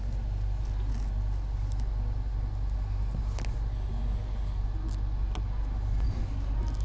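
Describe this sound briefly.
Passenger train rolling slowly into a station: a steady low rumble from the moving coach.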